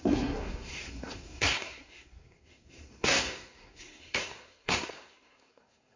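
Small chilli-type firecrackers (mirchi patakhe) going off one after another: five sharp bangs in about five seconds, unevenly spaced, each with a short echoing tail.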